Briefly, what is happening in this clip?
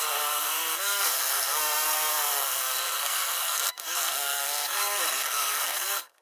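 Electric scroll saw running and cutting through a board of shisham wood, its pitch wavering as the blade works through the cut.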